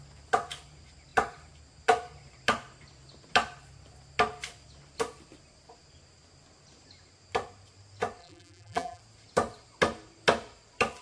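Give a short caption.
A hand tool striking wood in two runs of steady blows.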